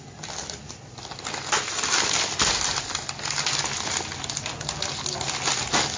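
Plastic courier mailer bag crinkling as it is handled and slit open with a small knife, with one sharp click about two and a half seconds in.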